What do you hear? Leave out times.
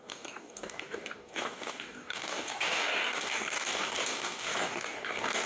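Clear plastic bag crinkling and crackling as it is pulled open and worked off a spool of 3D-printer filament by hand, in irregular rustles.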